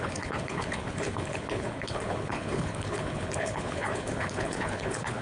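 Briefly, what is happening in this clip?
Cat chewing and biting pieces of yellowtail.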